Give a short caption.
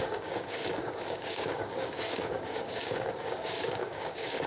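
Samsung EcoBubble front-loading washing machine tumbling a wash with its door open.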